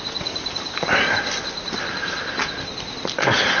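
Crickets calling at night: a steady, rapidly pulsing high trill, with patches of even higher buzzing that come and go. A few soft knocks sound under it.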